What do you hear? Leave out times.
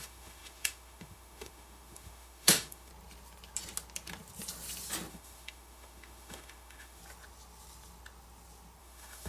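Scattered small plastic clicks and snaps as a plastic pry pick works a smartphone's wireless-charging coil cover loose from its clips.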